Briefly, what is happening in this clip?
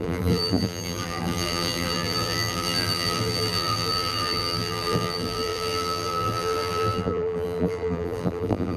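Train's steel wheels squealing against the rails, a high whine that fades and comes back several times, over a steady low hum.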